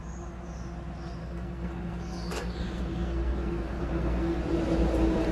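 Power drill motor running steadily with a held whine that grows gradually louder.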